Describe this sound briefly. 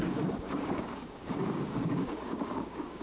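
Dog sled moving over snow behind its team: a steady low noise of the ride and wind on the microphone.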